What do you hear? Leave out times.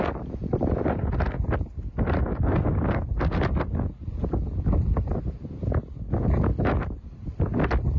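Storm-force wind gusting over the microphone: loud, rumbling buffeting that swells and eases from gust to gust.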